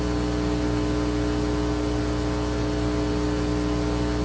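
Steady electrical mains hum with a faint hiss underneath, the background noise of an old broadcast audio track.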